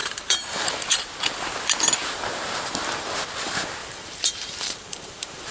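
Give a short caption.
Metal camp cup and gear being handled: a few sharp metallic clinks with a short ring.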